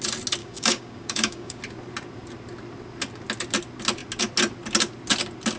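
Irregular small clicks and crackles of a 3D-printed plastic model being pried and snapped loose from its raft on a MakerBot Thing-O-Matic build platform.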